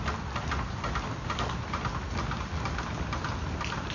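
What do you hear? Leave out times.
Steady rain falling on standing water and wet grass, with many small drop splashes.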